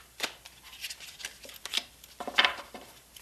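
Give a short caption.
Tarot deck being shuffled by hand: an irregular string of quick card snaps and slaps.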